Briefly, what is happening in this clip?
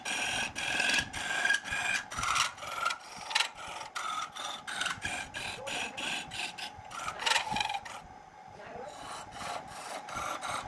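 Wood lathe spinning a workpiece while a hand-held turning tool cuts into it: a steady rasping scrape with rapid ticking over the lathe's steady hum.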